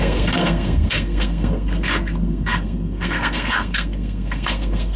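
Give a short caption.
Paper handling at a desk calendar: scattered soft scratches and rustles.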